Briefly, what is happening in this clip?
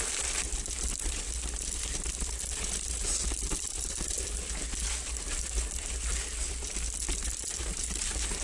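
Hardtail mountain bike rolling over loose gravel and rock: tyres crunching and the frame and parts rattling, with many small clicks. It starts quiet with a few sharp clicks.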